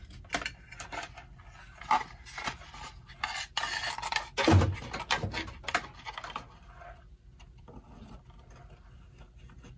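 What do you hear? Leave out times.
Clock movement being handled and fitted back into its wooden case: scattered clicks, light knocks and scraping.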